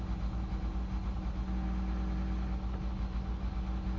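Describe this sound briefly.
Bucket truck engine running steadily while the hydraulic boom swings the bucket.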